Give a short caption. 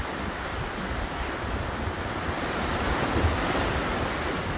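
Sea waves surging and breaking against a pier, with gusty wind buffeting the microphone in uneven low rumbles.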